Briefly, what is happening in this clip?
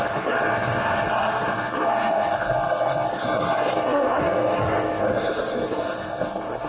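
Indoor basketball game echoing in a large gym hall: the ball bouncing on the court and players' voices.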